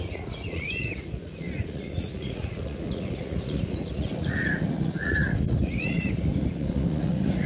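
Several small birds chirping and calling in short notes and little arched calls, scattered throughout, over a steady low rumble.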